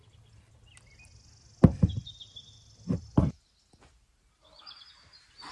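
Three dull knocks: one about two seconds in and two close together a second later. Under them are a high, steady trill and faint bird chirps.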